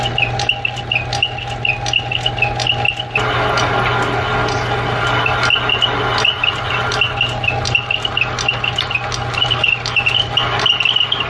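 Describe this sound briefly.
Small metal lathe running, its tool bit cutting the hardened Morse taper shank of a drill.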